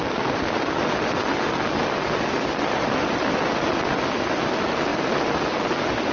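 Steady rain falling, an even hiss that starts and stops abruptly.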